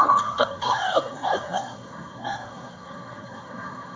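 A puppy whimpering: one held high whine, then several short whines that fall in pitch, all within the first two seconds.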